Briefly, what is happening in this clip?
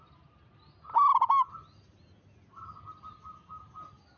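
Zebra doves (perkutut) cooing.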